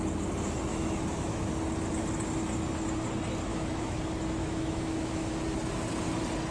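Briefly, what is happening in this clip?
Vehicle engines running steadily at close range, with a constant engine hum: a heavy flatbed truck moving off along the road while cars pass by.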